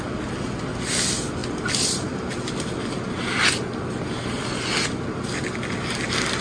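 Parchment paper being folded and creased by hand against a stainless steel table: several short papery swishes and scrapes, over a steady low hum.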